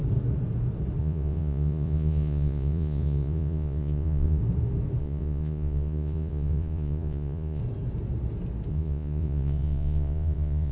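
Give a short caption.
Steady low rumble of a car's engine and tyres heard from inside the cabin while driving in city traffic.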